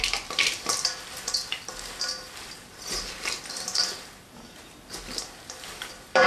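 Chopped kale salad being tossed with wooden salad servers in a large stainless steel bowl: the leaves rustle and scrape in irregular strokes. Near the end a server knocks the bowl, which rings briefly.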